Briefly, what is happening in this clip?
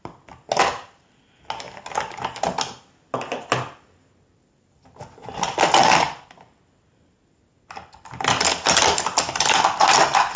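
Rummaging through a collection of lipsticks and make-up.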